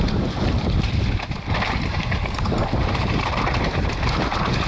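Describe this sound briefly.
Wind buffeting the microphone of a bike-mounted camera, over the rumble of mountain bike tyres running fast down a dirt trail strewn with loose stones. The noise is steady, with a few brief dips.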